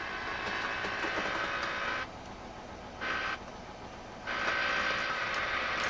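Radio static hissing from a JVC cassette car radio as it is tuned and switched between presets. The static cuts in and out in stretches of one to two seconds with short breaks between.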